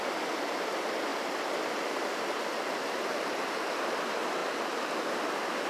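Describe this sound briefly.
Fast, shallow river current rushing over rocks in a riffle.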